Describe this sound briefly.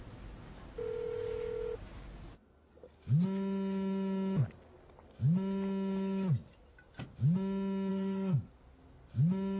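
A cell phone on vibrate buzzing with an incoming call.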